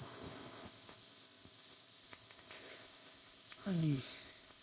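Steady high-pitched insect chorus. About four seconds in there is a short falling vocal sound from a person.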